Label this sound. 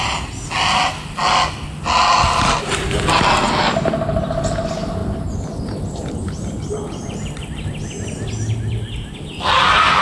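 heron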